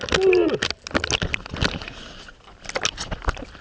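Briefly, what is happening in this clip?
Water splashing and slapping around the camera at the sea surface.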